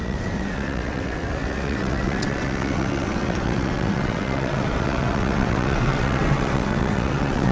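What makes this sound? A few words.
car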